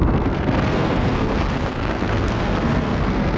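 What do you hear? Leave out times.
Loud, steady rushing car noise, engine and exhaust close to the microphone, with no clear pitch.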